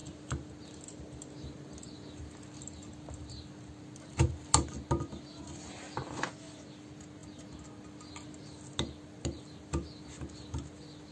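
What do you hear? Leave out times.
Scattered clinks and knocks of metal parts and hand tools being handled on a workbench.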